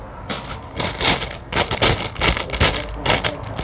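Squishy packaging rustling and crinkling as it is handled, in a run of short bursts about two a second.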